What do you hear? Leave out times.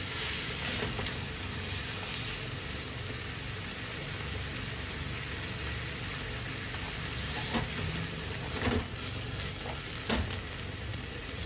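Carrot and onion sizzling as they sauté in oil in a frying pan, stirred with tongs.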